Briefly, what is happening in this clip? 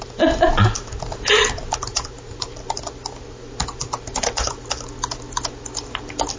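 Typing on a laptop keyboard: irregular, fast key clicks.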